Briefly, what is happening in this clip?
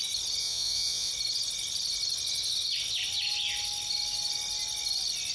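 A steady, high-pitched chorus of insects.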